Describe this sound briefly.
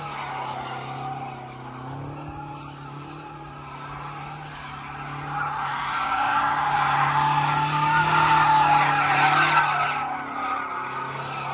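BMW F10 M5's twin-turbo V8 running under power while the rear tyres squeal in a sustained drift.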